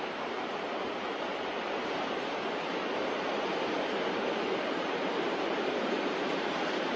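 Steady rushing rumble of a train rolling over the station tracks, slowly growing louder.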